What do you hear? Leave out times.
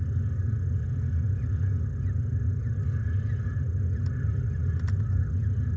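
Steady low rumble on an outdoor nest-box webcam microphone, with a few faint clicks and faint short chirps scattered through it.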